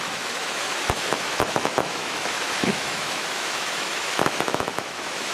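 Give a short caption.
Fireworks display.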